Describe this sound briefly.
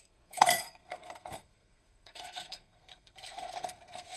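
Small metal toy-boat parts dropped into a clear plastic cup, clinking against the plastic and each other in several short clattering bursts.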